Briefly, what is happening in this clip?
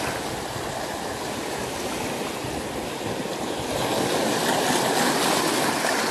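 Sea waves washing and breaking on a rocky shore, rising and falling in slow surges.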